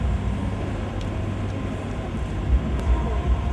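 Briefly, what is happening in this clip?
Outdoor urban background noise: a steady low rumble that swells and eases in gusts.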